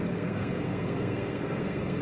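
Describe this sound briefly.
Steady rushing of a gas wok burner under a steel wok of squid simmering in sauce.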